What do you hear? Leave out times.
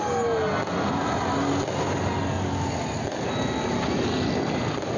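Aerial fireworks going off: a constant din of many distant fireworks.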